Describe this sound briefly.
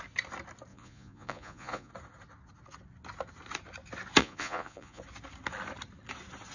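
Paperboard packaging handled close to the microphone: trays and sleeves rustling, sliding and scraping against each other, with scattered sharp taps and clicks, the loudest a few single knocks.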